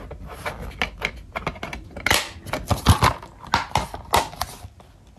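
Plastic DVD case being handled in its clear plastic protective sleeve: a run of clicks and light crinkling, with the loudest sharp click, typical of the case snapping shut, about two seconds in, and a few more clicks a second or two later.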